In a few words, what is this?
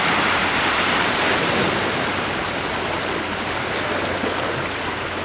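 ambient noise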